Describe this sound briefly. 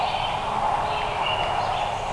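A wild turkey gobbling in spring woods.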